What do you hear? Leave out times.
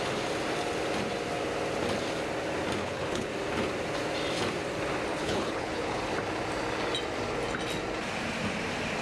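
Police water-cannon truck's engine and pump running close by: a steady loud hum over a rushing noise.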